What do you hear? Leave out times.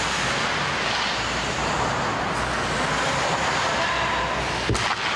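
Loud, steady noise of an indoor ice hockey game heard on the camera microphone.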